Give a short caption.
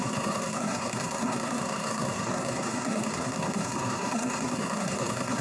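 Cumulative compound DC motor and its coupled dynamometer running under a light load of a few newton-metres, near 1,650 RPM. A steady machine hum made of many fixed tones.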